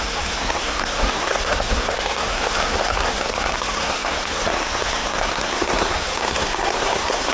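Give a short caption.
Steady rain falling, made up of a dense run of separate drop hits.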